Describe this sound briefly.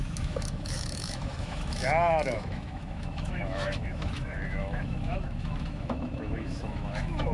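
Steady low rumble of a fishing boat under way, engine and water.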